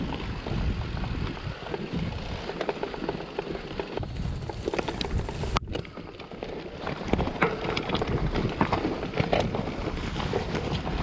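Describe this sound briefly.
Mountain bike riding down a dirt singletrack: wind buffeting the camera microphone over tyres rolling on dirt and stones, with frequent clicks and rattles from the bike.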